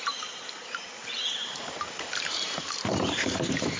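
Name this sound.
kayak paddling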